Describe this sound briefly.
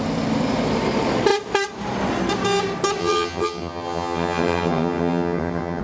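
Convoy trucks and a coach driving past, sounding their horns.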